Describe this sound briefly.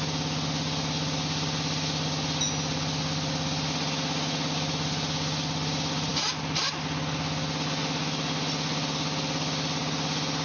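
Diesel truck engine idling steadily with a strong low hum.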